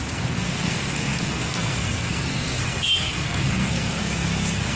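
Heavy rain pouring steadily, over the low running of vehicle engines as vehicles move slowly through the flooded street. A brief, sharper sound stands out about three seconds in.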